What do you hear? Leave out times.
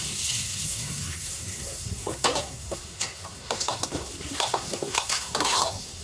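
A metal ladle scraping and clanking irregularly against a wok while a sauce simmers and sizzles in it. Underneath runs the steady low rush of a gas wok burner.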